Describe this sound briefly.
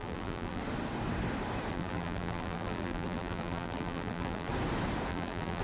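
Suzuki GSF1250 Bandit motorcycle cruising at a steady speed: a constant rush of wind and road noise, with the engine's hum faintly underneath.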